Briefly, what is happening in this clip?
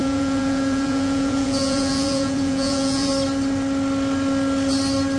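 CNC wood-carving router running, its spindle giving a steady high whine.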